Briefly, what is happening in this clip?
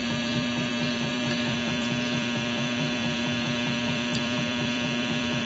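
Battery charger humming steadily at full output, a low electrical hum with a dense stack of overtones above it.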